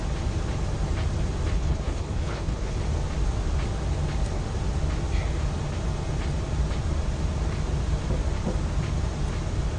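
A steady low rumble of background room noise, with faint light ticks every half second or so.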